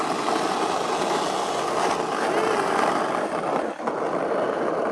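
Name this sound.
skateboard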